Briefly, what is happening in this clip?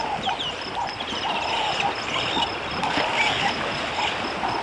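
African elephants splashing and sloshing as they bathe in a waterhole. Over the water, a repeated mid-pitched chirping call and a fast, steady high-pitched pulsing.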